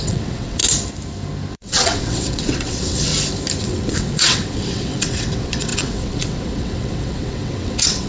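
A few sharp clicks and light knocks from a precision screwdriver working a screw in the metal display hinge of an Acer TravelMate laptop while the hinge is handled, over a steady low hum. The clicks come about half a second in, in the middle and twice near the end.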